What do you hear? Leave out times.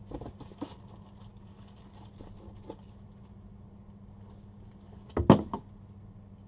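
Cardboard shoebox and tissue paper rustling and crinkling in short bouts as a hiking boot is unpacked.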